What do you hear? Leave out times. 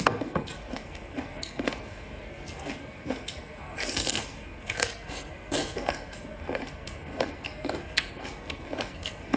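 Close-miked mouth sounds of someone biting and chewing sea cucumber dipped in chili oil.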